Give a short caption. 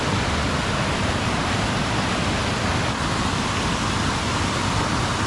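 Mountain stream rushing over granite boulders and through small cascades, a steady loud rush of water.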